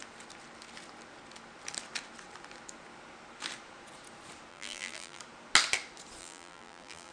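Scattered rustling and light clicks of paper packaging and leaflets being handled on a table, with one sharp click about five and a half seconds in.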